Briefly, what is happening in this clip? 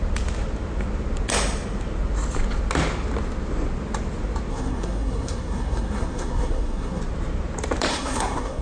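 Irregular small clicks and taps of fibre-optic patch cable connectors and plastic LNB housings being handled and plugged, over a steady low hum.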